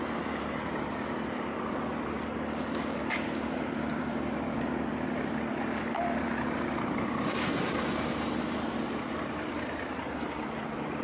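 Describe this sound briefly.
Steady low drone of distant engines.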